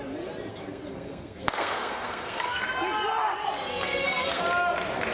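A starting pistol fires once, a sharp crack about one and a half seconds in, followed by spectators' voices shouting and cheering on the runners. Voices chatter quietly before the shot.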